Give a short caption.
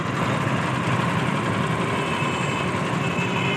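Small engine powering a sugarcane juice crusher, running steadily at an even speed.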